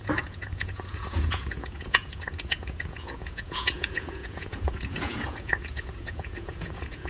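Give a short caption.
A cat eating from a plate, licking up sour cream with quick, faint, wet mouth clicks and chewing.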